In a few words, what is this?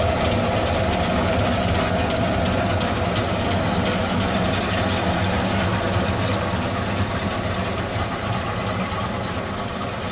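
steam locomotive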